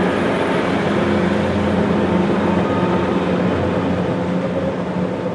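Four-wheel-drive tractor engine running steadily under load while stomping rice straw on cage wheels, with a steady wash of water and mud being churned; the sound eases a little near the end.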